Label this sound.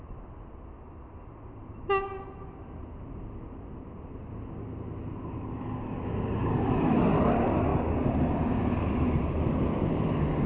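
train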